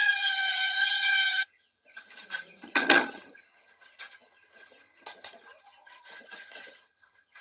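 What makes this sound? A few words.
power tool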